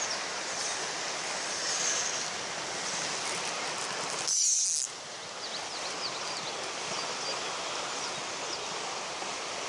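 Steady rushing of a freestone mountain stream. About four and a half seconds in, a loud, high hiss lasts about half a second and cuts off sharply.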